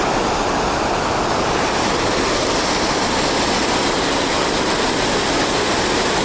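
Steady rush of water pouring over a low dam spillway into the creek.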